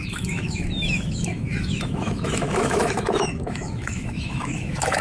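Plastic toy trucks being handled on a wet concrete ledge, with a few light knocks, the sharpest about three seconds in, and faint bird calls behind them. Near the end, muddy water starts splashing as a hand goes into it to wash a toy.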